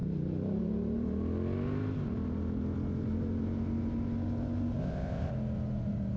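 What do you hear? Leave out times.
Yamaha MT-07's 689 cc parallel-twin engine heard from the rider's seat, revving up and dropping back several times as the bike accelerates and eases off.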